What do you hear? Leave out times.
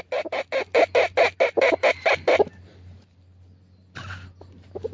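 Red junglefowl rooster giving a loud call.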